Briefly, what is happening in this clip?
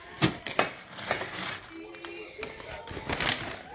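Dry dog kibble being scooped with a metal scoop and tipped into a stainless steel bowl.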